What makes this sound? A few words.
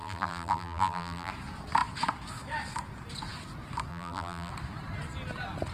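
handball game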